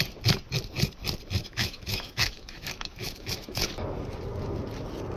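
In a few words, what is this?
fish scaler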